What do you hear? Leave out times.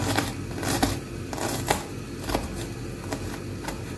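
Small kitchen knife finely dicing a shallot on a cutting board.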